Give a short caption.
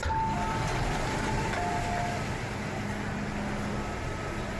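Busy underground metro platform: a steady low rumble and hum under crowd noise.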